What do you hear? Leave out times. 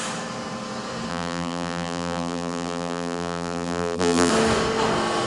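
Factory production machinery running: a steady mechanical hum with held droning tones.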